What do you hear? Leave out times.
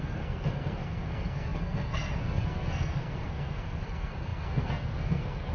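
Freight cars rolling past on the rails: a steady low rumble of steel wheels with clickety-clack over the rail joints. Several brief high wheel squeals cut in.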